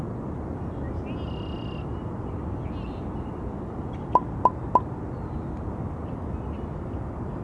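Outdoor ambience: a steady low rushing background with a few short bird calls in the first half. About four and a half seconds in come three sharp clicks in quick succession, the loudest sounds here.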